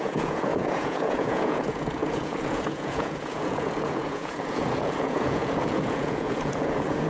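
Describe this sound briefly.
Fat bike being ridden over a trail: a steady rumble of the wide tyres with frequent small rattles and a few sharper knocks.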